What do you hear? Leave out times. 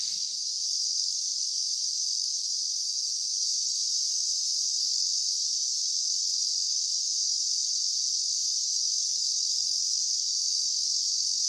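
A steady, high-pitched chorus of insects shrilling without a break.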